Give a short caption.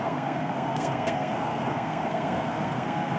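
Gautrain electric train running at speed through a tunnel, heard from inside the driver's cab: a steady noise of the wheels on the rails and the train's running gear, echoing off the tunnel walls.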